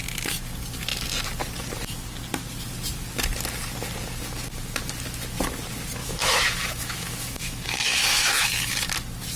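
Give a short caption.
Fingers squeezing and pressing cornstarch packed on a block of gym chalk: quick crunching and squeaky crackling as the powder compacts and the chalk crumbles.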